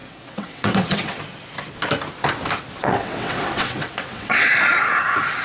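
Handling noise in bed: a series of knocks and clicks, the loudest a sharp knock about three seconds in, as a phone is set down on a wooden bedside table and the sleeper shifts, followed near the end by a brief rustling hiss of bedding and hands moving.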